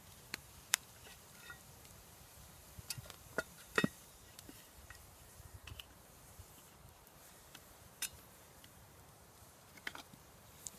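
Scattered metal clinks and knocks of a spoon and lid on a Lodge No. 8 cast iron Dutch oven, the loudest two knocks about four seconds in, as the lid is set on and handled. The campfire crackles faintly in between.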